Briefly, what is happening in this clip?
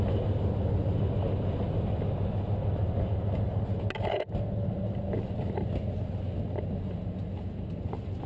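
Mountain bike being ridden along a dirt trail.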